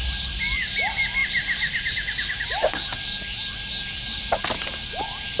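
Forest ambience of small animal calls: scattered short chirps, a quick run of chirps about half a second in, and a thin steady whine underneath. Three sharp clicks come in the second half.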